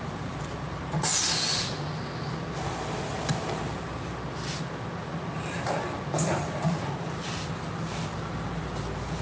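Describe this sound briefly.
Steady low hum of running print-shop machinery.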